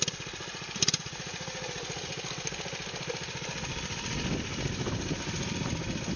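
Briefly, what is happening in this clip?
Small gas engine of a 1/4-scale RC truck running and being throttled up and down as the truck drives over dirt.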